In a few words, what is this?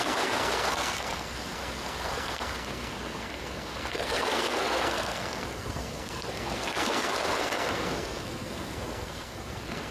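water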